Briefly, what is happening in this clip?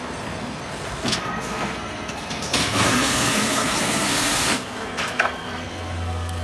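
Leaf-spring furnace and rolling line machinery running.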